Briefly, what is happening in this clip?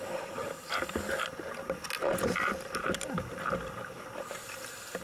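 Underwater camera audio: a scuba diver's exhaled bubbles rushing in irregular bursts, with a few sharp knocks and a faint steady hum underneath.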